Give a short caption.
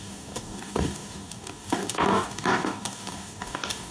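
Reformed gym chalk being crushed and crumbled by hand in a plastic tub: irregular dry crunches and crumbling.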